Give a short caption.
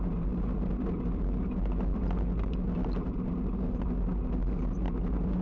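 Bicycle rolling over a bumpy dirt track, picked up by an action camera mounted beside the front wheel: a loud, steady rumble of tyre and mount vibration with many small knocks from bumps.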